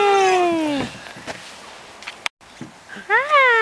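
A long drawn-out vocal call that falls slowly in pitch and cuts off about a second in; after a short break a second call rises briefly and then slides down near the end.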